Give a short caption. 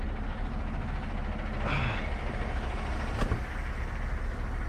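Semi-truck's diesel engine idling steadily.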